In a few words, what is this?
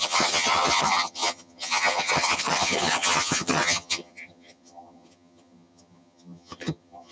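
card pack wrapper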